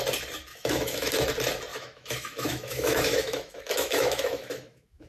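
Die-cast toy cars clattering and rattling against each other as a hand stirs them around in a bowl, in four rounds of mixing that die away near the end.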